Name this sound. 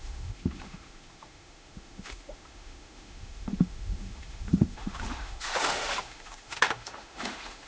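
water splashing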